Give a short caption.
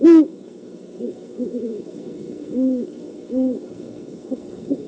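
Great horned owl hooting.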